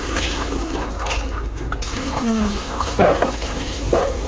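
Kitchen tap running into a bowl of dried red dates as they are rinsed and stirred by hand, a steady splashing hiss. Two short knocks come about three and four seconds in.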